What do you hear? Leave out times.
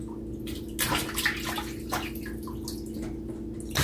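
Hands rinsing raw chicken thighs in a sink of water, white vinegar and salt.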